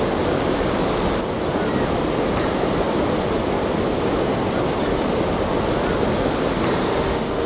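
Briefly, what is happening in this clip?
Steady rushing noise of wind and choppy water, as in a storm over open water.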